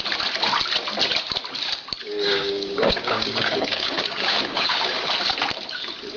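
Water splashing and sloshing in a plastic baby bathtub as a baby kicks his legs in it, in quick irregular splashes. A short voice is heard about two and a half seconds in, followed by a sharp knock.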